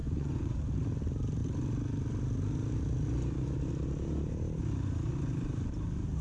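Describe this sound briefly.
Dirt bike engine running steadily while being ridden off-road.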